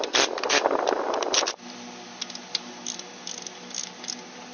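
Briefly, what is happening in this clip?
Hand-tool and metal parts work on an engine's valve gear: scattered light metallic clicks.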